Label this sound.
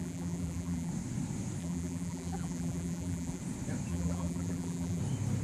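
road traffic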